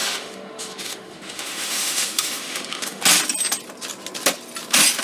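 Broken glass from a smashed CRT television screen clinking and crunching as the set is handled, with three sharp knocks about three, four and four and a half seconds in.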